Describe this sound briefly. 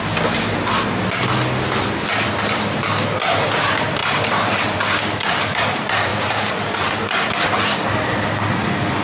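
Metal spatula blades chopping chicken on a flat griddle.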